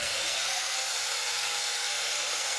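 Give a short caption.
Handheld electric drill boring holes through a wine barrel's metal bands into the wooden staves. The motor whines up to speed and its pitch dips and rises as it is worked.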